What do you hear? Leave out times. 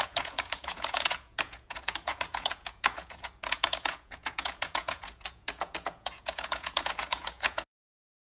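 Rapid typing on a computer keyboard.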